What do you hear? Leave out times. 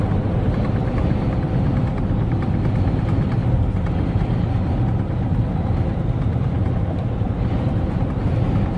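Steady drone of a Volvo semi-truck cruising at highway speed, heard from inside the cab: low engine hum mixed with road and wind noise, unchanging throughout.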